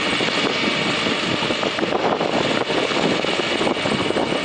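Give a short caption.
International DT466 7.6 L inline-six turbo diesel engine of a bucket truck running steadily.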